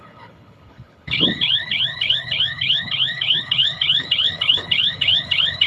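Loaded dump truck reversing: its back-up alarm warbles in quick repeated pitch sweeps, about four a second, over the diesel engine's low rumble. The alarm comes in suddenly about a second in.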